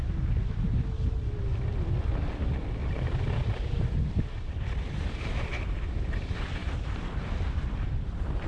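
Wind buffeting the microphone of a skier moving downhill, a steady low rumble, with the hiss of skis sliding over groomed snow.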